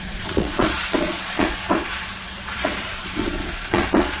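Chopped cabbage frying with a steady sizzle in a hot pot of oil, onion and garlic-chilli paste as it is scraped in off a plate and stirred, with about eight sharp knocks of the spatula scattered through.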